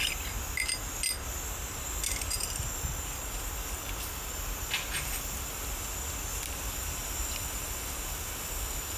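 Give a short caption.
Minced garlic sizzling in hot oil in a nonstick frying pan, stirred with a wooden spatula.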